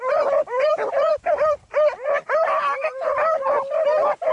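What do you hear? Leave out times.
A pack of beagles baying as they run a rabbit's scent trail, with rapid overlapping barks from several hounds at once.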